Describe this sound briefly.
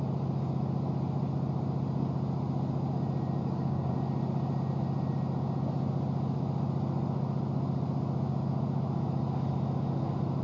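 Underfloor MAN D2876 inline-six diesel engine of a Class 769 bi-mode unit running at a steady speed with a constant low drone, heard from inside the passenger saloon above it.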